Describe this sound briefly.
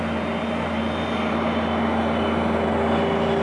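Airbus A330 airliner on final approach, its twin turbofan engines growing steadily louder as it nears, a deep hum and a high whine over the roar.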